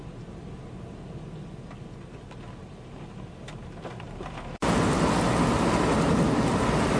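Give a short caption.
Heavy thunderstorm rain with high wind.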